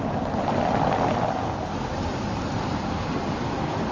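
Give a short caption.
Škoda 15T low-floor tram running along street rails.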